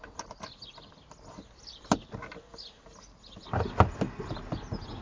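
Range Rover L322 interior rear-view mirror being slid and clicked onto its windscreen mount: one sharp click about two seconds in, then a quick cluster of clicks and knocks around three and a half seconds in as it seats firmly.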